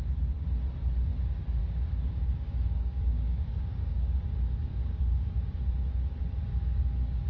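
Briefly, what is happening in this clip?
Steady low engine rumble heard from inside a bus that rolls to a halt and idles.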